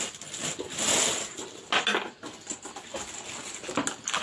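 Loose metal ammunition cartridges clinking and clicking as they are handled and dropped, with sharper clicks about two seconds in and near the end.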